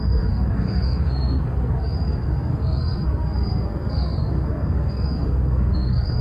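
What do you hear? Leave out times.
Crickets chirping.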